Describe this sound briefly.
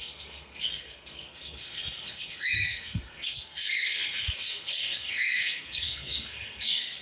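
A flock of budgerigars chattering, a fast, high-pitched chirping and warbling that keeps going with short gaps.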